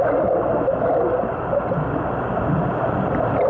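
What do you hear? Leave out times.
Muffled underwater water noise picked up by a camera held under the surface of a swimming pool.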